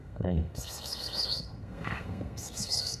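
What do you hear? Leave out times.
High-pitched warbling chirps in several short bursts.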